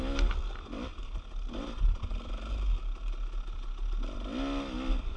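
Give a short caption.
Dirt bike engines revving up and down repeatedly as off-road motorcycles ride singletrack trail, with clattering over rough ground and a steady wind rumble on the microphone.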